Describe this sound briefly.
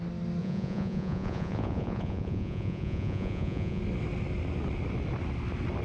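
Yamaha R6 sport bike's inline-four engine running at a steady, fairly high speed while riding, with heavy wind buffeting the microphone. The engine pitch holds nearly constant.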